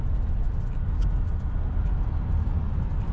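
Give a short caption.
Car cabin noise while driving on a highway: a steady low rumble of tyres and engine heard from inside the car.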